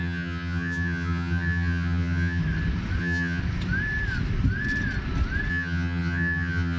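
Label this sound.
siren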